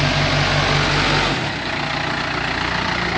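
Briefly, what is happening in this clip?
Bobcat B900 backhoe loader's diesel engine running as it drives along a road, heard from inside the cab.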